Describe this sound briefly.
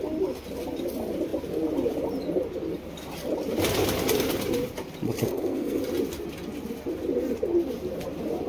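Domestic pigeons cooing continuously, several overlapping low coos.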